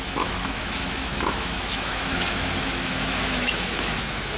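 A few sharp pops of a tennis ball struck by a racket or bounced on the hard court, over a steady low hum.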